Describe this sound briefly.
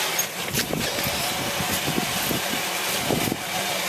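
Battery-powered 12V Kid Trax Mini Cooper ride-on car driving on pavement: a wavering electric-motor whine over a steady rumble of hard plastic wheels.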